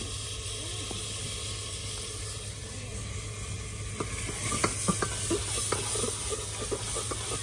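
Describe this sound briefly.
Food sizzling in a cooking pot while being stirred.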